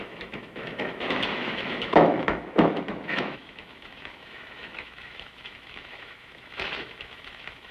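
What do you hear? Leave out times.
Irregular footsteps and knocks echoing in a concrete storm-drain tunnel, uneven and busiest early and late.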